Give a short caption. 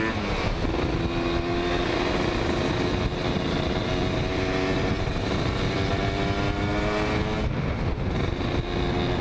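Kawasaki Ninja 150 two-stroke motorcycle accelerating from a stop.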